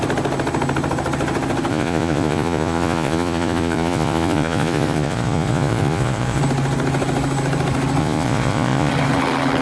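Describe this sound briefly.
Small helicopter's engine and rotor running steadily on the pad.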